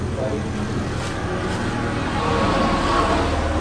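Street ambience with a motor vehicle passing: a broad engine-and-tyre noise swells to its loudest about three seconds in, then eases, over a steady low hum.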